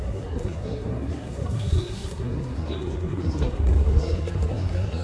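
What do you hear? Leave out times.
Self-balancing hoverboard's hub motors whining, the pitch rising and falling several times as it speeds up and slows, over a low rumble of its wheels rolling on concrete.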